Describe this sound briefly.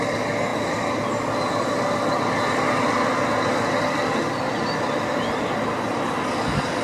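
Lorry-mounted crane at work lifting a motor cruiser: the truck's diesel engine running steadily to drive the crane.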